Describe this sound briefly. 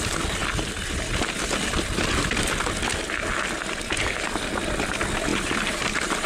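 Electric mountain bike riding over a rocky, loose-stone trail: tyres crunching on gravel and the bike clattering and knocking over rocks, with a continuous low rumble.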